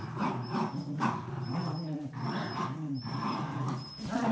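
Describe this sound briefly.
Dogs growling in play as they tug on a towel between them.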